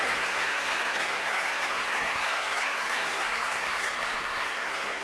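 Crowd applauding steadily: a dense, even patter of many hands clapping.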